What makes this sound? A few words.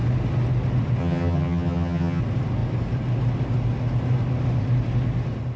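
car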